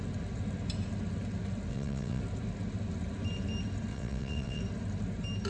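Steady low kitchen hum, with two light clicks of a serving spoon against a plate, about a second in and again near the six-second mark. A few faint, short high beeps fall in the middle.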